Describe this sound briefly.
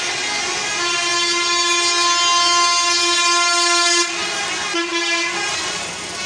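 Bus air horn sounding a fast run of alternating notes.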